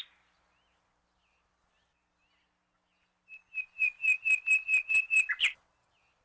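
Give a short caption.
A small bird chirping.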